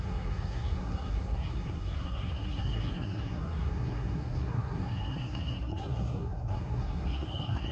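Diesel locomotive hauling a local passenger train on approach, its engine and wheels giving a steady low rumble. Rapid high trills sound over it three times.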